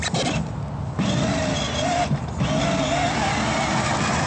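Battery-powered ride-on toy motorcycle pulling away over wood chips: a couple of plastic knocks as the child gets on, then from about a second in its electric drive motor runs with a steady whine that wavers in pitch as the load changes.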